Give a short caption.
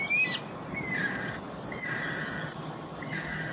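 Guira cuckoo (anu-branco) calling.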